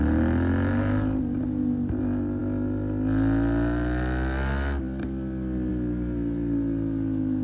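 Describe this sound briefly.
CFMOTO 450SR parallel-twin engine on the move.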